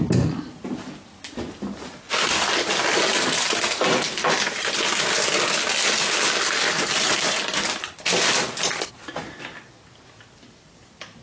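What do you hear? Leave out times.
Clear plastic bag crinkling and rustling as it is handled and pulled open.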